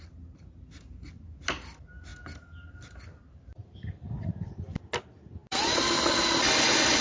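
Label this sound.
electric drill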